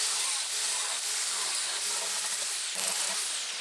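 Angle grinder running steadily while grinding off plastic locating features on a 3D-printed part, heard as an even whirring hiss.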